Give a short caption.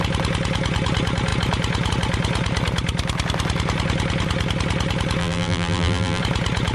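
Miniature model diesel engine starting up and settling into a fast, steady, even knocking run as it turns a belt-driven line reel.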